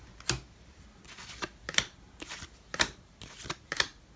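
A hand flipping through a stack of Topps baseball trading cards, sliding each card off the front and onto the back. Sharp card flicks come about once a second, with softer sliding and rustling between them.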